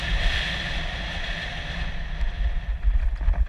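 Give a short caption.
Mountain bike rolling fast on a dirt singletrack: wind rushing over the camera's microphone with a low rumble, and a steady high whirring from the moving bike.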